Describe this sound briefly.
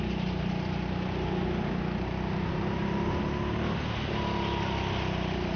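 Go-kart engine heard from on board while racing.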